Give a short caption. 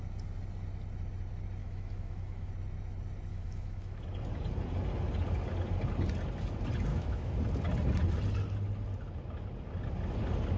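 Semi-truck's diesel engine idling steadily, heard from inside the cab as a constant hum.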